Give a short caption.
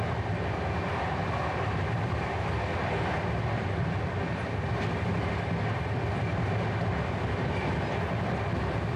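Express passenger train running at speed: a loud, steady rumble and rattle of the coaches on the track.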